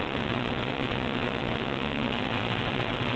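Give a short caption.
Brushless electric motor and propeller of an RC Cub model plane running steadily in flight, a loud steady drone over rushing air, heard from the plane's onboard camera.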